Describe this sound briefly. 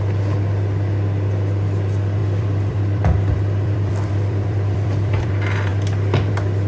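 Stand mixer with a wire whisk running at low speed through cake batter, with a few light clicks.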